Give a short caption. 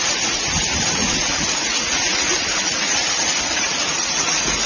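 Heavy rain and hail pelting paving stones in a violent thunderstorm, a dense steady hiss.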